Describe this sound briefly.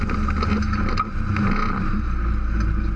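Rock buggy engine running as the buggy crawls over rocks, heard from inside the open tube-frame cab, with scattered knocks and scrapes.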